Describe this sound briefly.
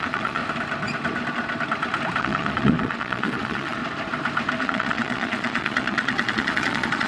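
Single-cylinder diesel engines of two-wheel walking tractors chugging steadily under load as they work through deep paddy mud, with a fast, even knock.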